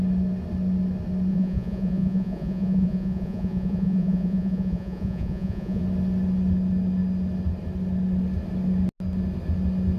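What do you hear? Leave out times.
Steady drone inside the cabin of an Embraer E145 with its rear-mounted Rolls-Royce AE3007 turbofans running on the ground before takeoff. A strong, slightly pulsing hum sits over a low rumble.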